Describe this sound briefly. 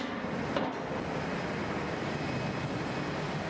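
Steady mechanical din of factory machinery, with a few sharp metallic clinks as the steel mould sections and their clamps are handled.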